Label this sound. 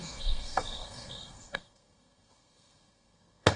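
bird chirps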